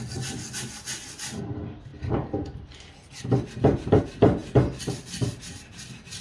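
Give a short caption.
Steel wire hand brush scrubbing caked dirt off a rough, weathered piece of Braúna wood in rapid back-and-forth strokes, with a couple of short pauses.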